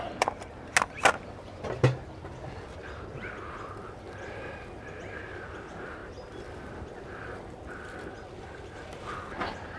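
A few sharp clicks in the first two seconds as a tomato plant's trellis spindle, hooks and twine are handled. After that, faint bird calls run on over a quiet background until near the end.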